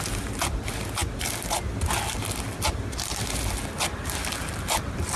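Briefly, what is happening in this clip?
Crunchy foam-bead slime (floam) being pressed and squeezed by hand.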